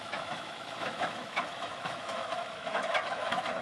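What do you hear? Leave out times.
Old tractor engine running as it tows a loaded trailer away over rough grass, with sharp clanks now and then.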